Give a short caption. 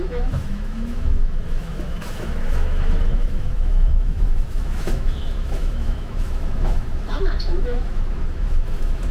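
Cabin sound of a moving city bus: a steady low rumble from the drivetrain and road, with scattered bits of voices.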